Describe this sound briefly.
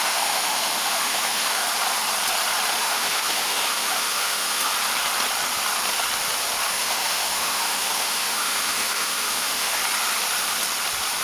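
Live-steam ride-on scale locomotive running along the track: a steady hiss of steam with mechanical rattle from the running gear and wheels.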